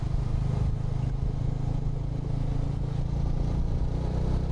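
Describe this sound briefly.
Motorcycle running steadily on the road, heard from on the moving bike, with a loud low rumble throughout.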